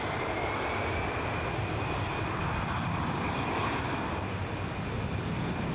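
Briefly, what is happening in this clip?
Boeing 737-400's CFM56-3 turbofan engines running at taxi power.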